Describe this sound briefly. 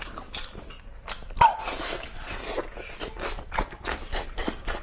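Close-up mouth sounds of eating braised meat: wet chewing and lip smacking in a quick, uneven run of clicks.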